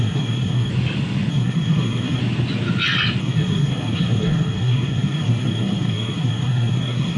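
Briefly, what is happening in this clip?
Steady low room hum.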